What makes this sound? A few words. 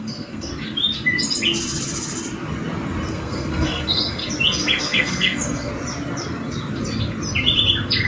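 bird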